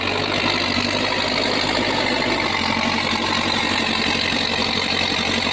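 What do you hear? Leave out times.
Manitou backhoe loader's diesel engine running while the machine works.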